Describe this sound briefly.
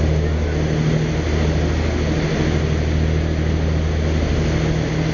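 Charter fishing boat under way: its engine drones steadily with a low hum over the rush of the churning wake.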